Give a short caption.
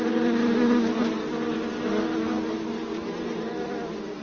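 A swarm of bees buzzing.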